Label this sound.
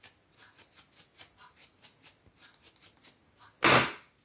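hand tools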